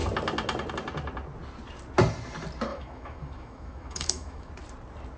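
Kitchen handling sounds: a rapid run of light clicks, about nine a second for over a second, then a single knock and, near the end, a sharp double click.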